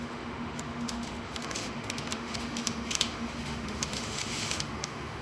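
A scatter of small, sharp wet clicks and taps from wet hands working at a bamboo cutting board while making dumplings, thickest in the middle, over a steady low hum.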